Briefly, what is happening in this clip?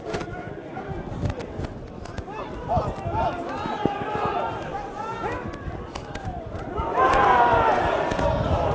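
Rugby players and spectators shouting and calling at a match.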